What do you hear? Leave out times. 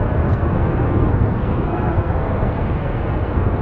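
Airbus A330-200 jet airliner's engines roaring during its takeoff, the sound slowly fading.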